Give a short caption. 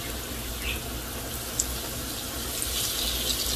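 Breaded eggplant slices frying in a skillet of hot vegetable oil: a steady sizzle with scattered small pops and crackles, over a low steady hum.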